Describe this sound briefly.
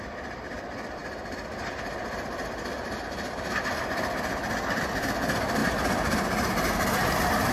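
Steam locomotive and its train running past close by, wheels clattering over the rail joints.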